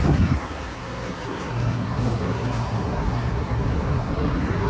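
Low steady rumble of road traffic, with a brief low thump just after the start.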